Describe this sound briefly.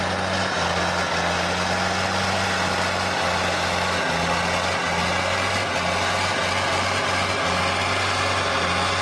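Off-road 4x4 vehicle engine running continuously, its revs slowly rising and falling as it works along.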